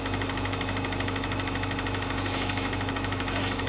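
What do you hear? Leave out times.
Film projector running: a steady motor hum and whir.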